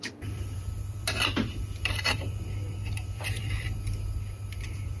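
Small metal lathe switched on, its motor and drive running with a steady low hum from about half a second in, while several sharp metallic clicks and clunks come from the carriage controls being worked, the loudest about one and a half seconds in.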